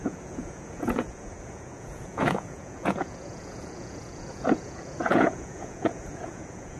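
Irregular rustles and soft knocks, about six in all, the loudest a little past halfway, over a steady high-pitched hiss.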